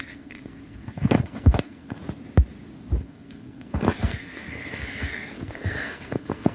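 Handling noise as the recording device is picked up and moved: a series of soft thumps and rubs, the loudest about one and a half seconds in, with a faint steady high hum in the second half.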